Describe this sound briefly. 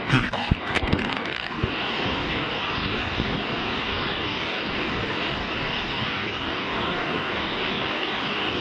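Whitewater river rapids rushing steadily.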